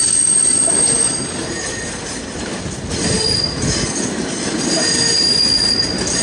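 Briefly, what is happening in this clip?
A subway train rolling slowly through a rail yard's curves and switches, its wheels squealing in repeated high-pitched bursts over a steady low rumble.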